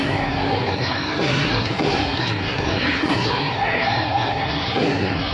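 Steady outdoor background noise with scattered short bird calls and a few light knocks.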